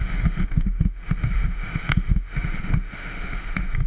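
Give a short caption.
Mountain bike descending a dirt-and-gravel trail, heard from a helmet-mounted camera: tyres on the dirt and the bike and camera mount rattling over bumps, over a steady low rumble.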